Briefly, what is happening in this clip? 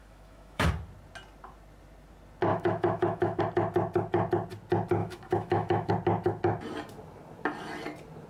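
Kitchen knife cutting garlic on a wooden cutting board.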